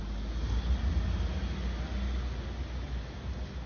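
Low, steady outdoor rumble with a faint hiss above it and no distinct event.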